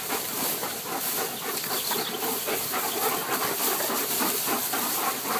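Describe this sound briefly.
Young Beauceron dogs panting as they play, over a steady noisy background.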